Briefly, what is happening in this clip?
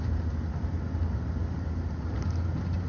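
Vehicle's engine and road noise heard from inside the cab while driving, a steady low rumble.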